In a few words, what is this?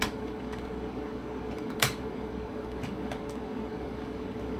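pointer motor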